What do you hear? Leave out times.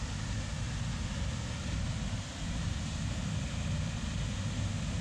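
Steady rushing of a waterfall of about 20 metres plunging into its pool, an unbroken hiss with a deep rumble underneath.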